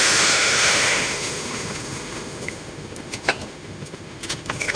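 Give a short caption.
Metal spatula scraping and clicking against a wok of frying egg-paneer masala.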